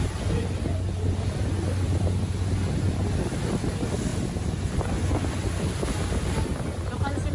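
Wind buffeting the microphone on the deck of a moving ferry, over a steady low rumble from the boat and the rush of sea water.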